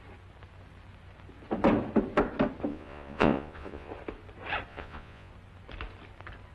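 Knocks and clicks of objects being handled on a wooden office desk: a quick cluster of sharp knocks about one and a half to three and a half seconds in, then a few lighter taps.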